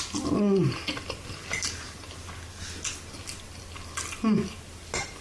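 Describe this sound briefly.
Close-up eating sounds: a person chewing a mouthful of spaghetti.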